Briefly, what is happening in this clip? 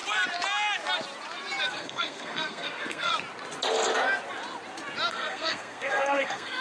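Distant voices of players and spectators calling out across an outdoor soccer field.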